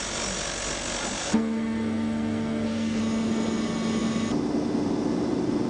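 Steady machinery hum and hiss in a factory hall, with a low drone; the sound changes abruptly twice, about one and a half seconds in and again near the end.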